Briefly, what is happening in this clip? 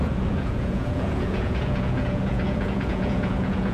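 Log flume ride heard from inside a boat.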